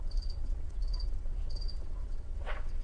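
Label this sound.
insect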